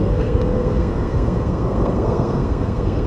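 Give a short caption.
Small electric boat motor running with a steady hum over a low rumble.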